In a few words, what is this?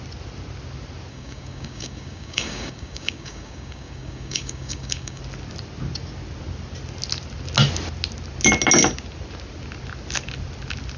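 piping bag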